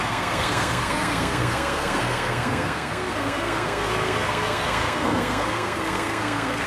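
McCormick tractor's diesel engine running steadily as the tractor drives with its Quicke front loader, with a wavering whine above the engine note.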